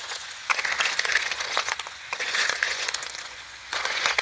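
Cooked snails in their shells rattling and scraping against each other and a metal pan as a metal spoon stirs them, in several uneven spells of clattering.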